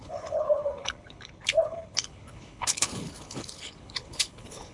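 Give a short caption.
Close-miked eating by hand: chewing and mouth smacks, with fingers tearing soft luchi and squishing through chicken curry, heard as many short clicks and brief wet bursts.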